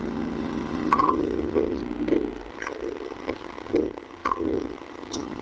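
Someone biting and crunching a stick of white chalk close to the microphone: about seven short, sharp crunches spread over the few seconds. A steady low hum sits underneath at first and fades out after about two and a half seconds.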